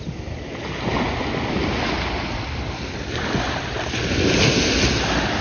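Small, gentle waves breaking and washing up a sandy beach, the surf swelling twice, loudest about three and a half to four and a half seconds in, with wind rumbling on the microphone.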